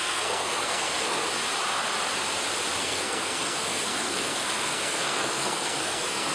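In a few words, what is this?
car wash spray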